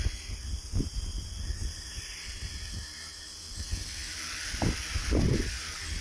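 Wind buffeting the microphone in gusts, with strong low rumbles about a second in and twice near the end, over a steady high hiss.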